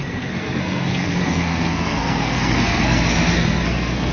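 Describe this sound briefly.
A motor vehicle driving past.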